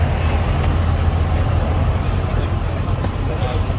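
Outdoor ambience: a steady low rumble with faint background voices of people around.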